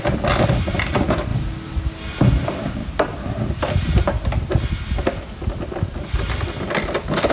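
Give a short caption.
Ratchet wrench clicking in short irregular runs, with a few louder knocks, as the bolts clamping the two plastic halves of a rotating dock bumper are tightened.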